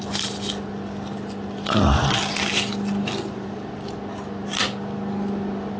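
Small plastic zip bag of resin diamond painting drills being handled: a few light clicks and rustles as the drills shift in the bag, with one louder crinkle about two seconds in, over a faint steady hum.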